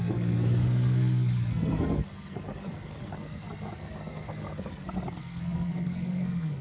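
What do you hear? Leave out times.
Ford Ranger Raptor's 3.0-litre V6 petrol engine held at steady revs.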